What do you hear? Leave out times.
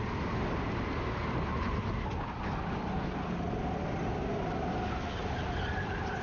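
Rental kart's engine heard onboard during a race. The pitch rises and falls as it accelerates out of corners and eases off into them.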